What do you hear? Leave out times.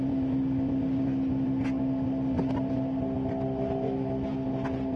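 A steady mechanical hum made of several constant tones.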